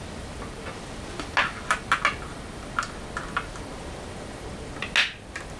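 Go stones being handled on a wooden go board: a scatter of light clicks and clacks about one and a half to three and a half seconds in, then one sharp, louder click about five seconds in.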